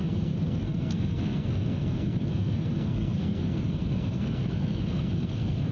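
Steady, loud roar of a Boeing 737 rolling down the runway after landing, heard inside the cabin: jet engine noise mixed with the rumble of the wheels on the runway.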